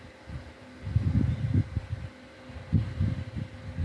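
Paintbrush dabbing and stroking acrylic paint onto a solid wooden panel, heard as irregular dull low thumps and rumbles with a sharper knock about three seconds in.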